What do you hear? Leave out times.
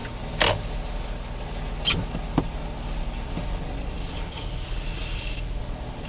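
Steady low hum of a car's engine and road noise heard from inside the cabin in slow traffic, with a few scattered sharp clicks.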